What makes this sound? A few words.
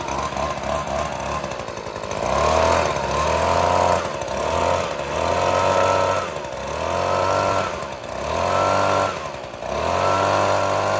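leaf blower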